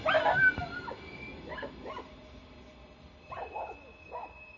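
Small dog barking: one loud bark about a third of a second in, then several shorter barks and yips. A passing train's rumble fades underneath.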